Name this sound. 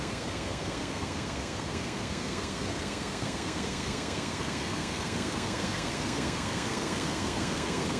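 running water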